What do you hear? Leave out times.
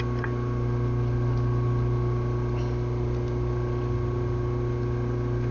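Steady electrical hum.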